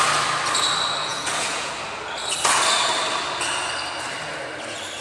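Badminton rackets smacking a shuttlecock during a fast doubles rally: several sharp hits a second or so apart, the strongest at the start and about two-thirds of the way in, each echoing in a large hall.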